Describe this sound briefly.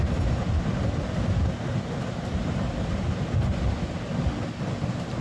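Steady low rumble.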